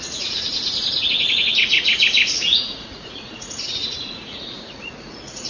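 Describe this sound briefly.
Male greater sage-grouse display sounds, faint.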